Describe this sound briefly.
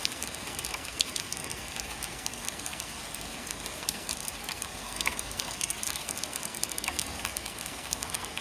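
Steady rain falling: an even hiss dotted with many small, sharp drop ticks.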